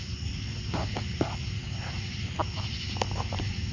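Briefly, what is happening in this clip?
Insects chirping steadily at night over a low rumble of distant thunder that swells and fades.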